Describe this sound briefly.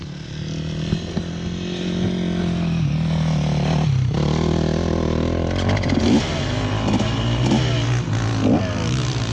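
KTM motocross dirt bike engine being ridden hard, revving up and dropping back repeatedly through shifts and corners.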